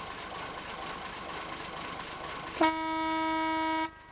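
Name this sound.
diesel locomotive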